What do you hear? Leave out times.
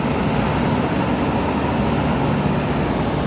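Urban street noise.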